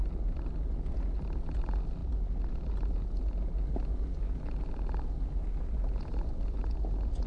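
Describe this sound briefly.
Jeep driving on a rough unpaved road: a steady low rumble of engine and tyres, with scattered short clicks and knocks from stones and rattles.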